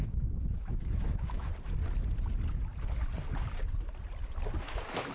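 A hooked hammerhead shark splashing and thrashing at the surface beside the boat, the splashing getting loud about five seconds in. A steady low rumble, typical of wind on the microphone, runs under it.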